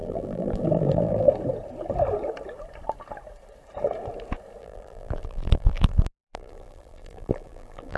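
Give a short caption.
Muffled water sound picked up by a camera held underwater: a steady dull hum.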